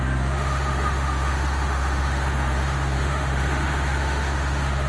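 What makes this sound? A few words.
diesel engine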